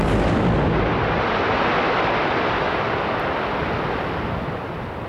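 Quarry blast: explosive charges detonating in the rock face with a sudden sharp crack, followed by a long rumble that slowly fades over several seconds.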